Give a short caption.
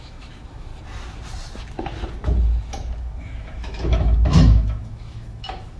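Scattered metal clunks and knocks with some scraping as a rear differential and its mounting hardware are worked into place under a car.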